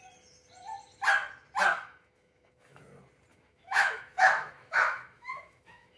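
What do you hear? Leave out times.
A dog barking in short groups.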